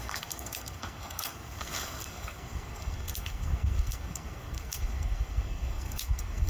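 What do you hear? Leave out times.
Climbing wattle being cut.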